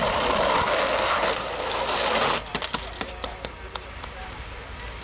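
A skateboard on rough concrete makes a gritty scrape for about three seconds that cuts off abruptly. A few light clacks from the board follow.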